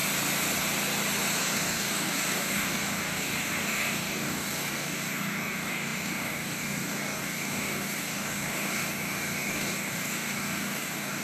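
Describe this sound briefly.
Pressure washer running steadily: a constant motor-and-pump drone under the hiss of the high-pressure water jet striking a concrete sidewalk. The hiss dips briefly a few times.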